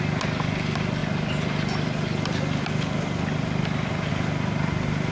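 A steady low motor hum, with a few faint clicks scattered over it.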